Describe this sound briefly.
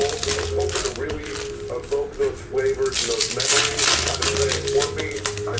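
Foil trading-card packs being torn open and their wrappers crinkled by hand, in irregular bursts of rustling.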